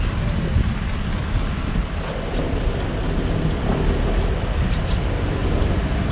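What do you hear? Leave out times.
Wind buffeting the microphone over the steady low rumble of a car driving along a street, tyres and engine blending into one noise.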